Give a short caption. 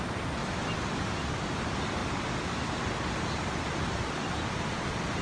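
Steady rushing of a river's flowing water, an even hiss with no splashes or breaks.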